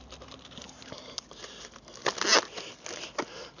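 Plastic pack wrapping on a timber pack crinkling in a few short rustles as it is handled and pulled aside to show the boards, the loudest about halfway through.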